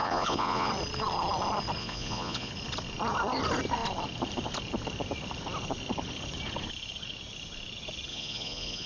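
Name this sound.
wild boar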